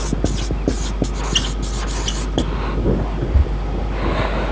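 Marker pen writing on a whiteboard: short taps and scratchy strokes as words are written out, mostly in the first three seconds, over a steady low hum.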